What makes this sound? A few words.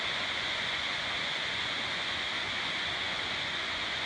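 creek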